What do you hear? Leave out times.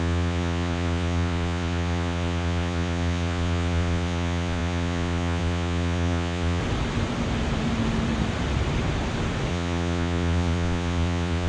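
A steady, even rushing noise, with a faint low hum that comes and goes underneath.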